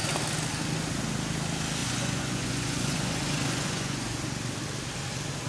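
A motor engine running steadily with a low hum.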